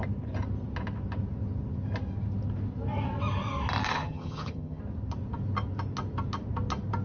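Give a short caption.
Small metallic clicks and clinks of hand tools at work on the front brake of a Yamaha N-MAX scooter.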